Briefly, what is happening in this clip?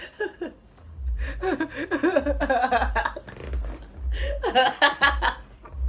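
A young man laughing hard and helplessly, in several fits with short breaks between them.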